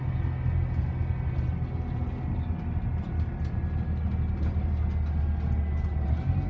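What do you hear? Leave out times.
Cabin noise inside an Enviro400 double-decker bus on the move: a steady engine drone with road rumble.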